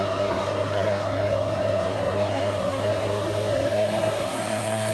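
Medium box truck's engine running as the truck drives along the road, with a steady whine held over the low engine note.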